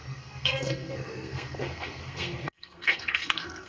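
Cooking oil trickling in a thin stream into a stainless steel pot, faint and uneven. The sound drops out briefly about three quarters of the way through.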